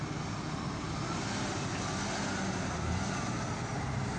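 Diesel engine of a large Caterpillar mining haul truck running steadily as the loaded truck drives along, a continuous low drone.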